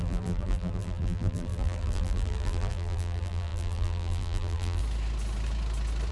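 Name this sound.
boat engine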